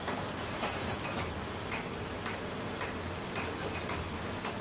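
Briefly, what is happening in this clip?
Automatic sheet-fed varnishing machine running.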